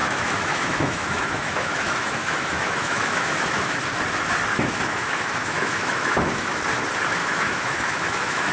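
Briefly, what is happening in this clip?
Heavy hailstorm: tennis-ball-sized hailstones and rain pelting the garden in a dense, steady clatter. Individual stones strike sharply now and then.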